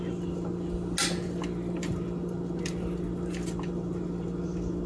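Metal tongs flipping chicken drumsticks in a foil-lined pan: one sharp click about a second in, then scattered lighter clicks and taps, over a steady low hum.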